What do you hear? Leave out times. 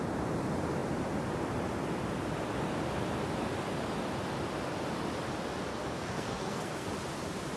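Ocean surf breaking and foamy swash washing up a sandy beach, a steady rushing noise.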